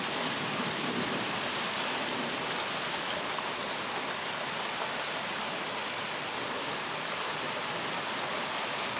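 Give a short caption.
Heavy rain falling hard and steadily.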